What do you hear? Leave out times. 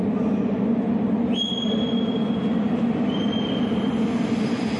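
Metro train running in the underground station.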